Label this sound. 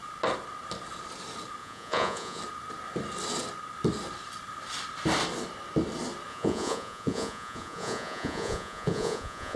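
paint brush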